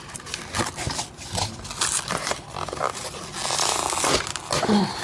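White paper and card being handled and bent by hand, rustling and crinkling, with two sharp snaps about half a second apart near the end.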